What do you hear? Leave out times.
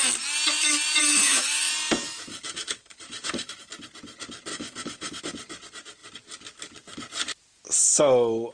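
Small corded rotary tool cutting down a protruding plastic part of an Amiga 600 case.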